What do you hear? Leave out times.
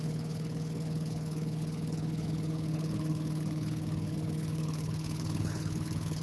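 Billy Goat debris vacuum loader's 18 hp V-twin engine running steadily soon after a cold start.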